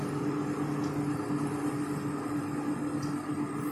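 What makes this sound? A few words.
machine hum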